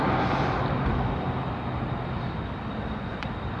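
Road traffic noise, a vehicle's sound fading away steadily, with one light click about three and a half seconds in.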